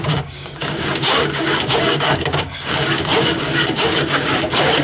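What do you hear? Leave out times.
Steel drain-snake cable rasping and scraping as it is fed down a plastic kitchen waste pipe to clear a blockage, with a few short breaks.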